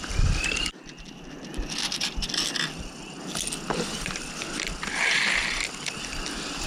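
A baitcasting reel and rod being cast and cranked, heard as faint scattered clicks and ticks from the reel and from handling.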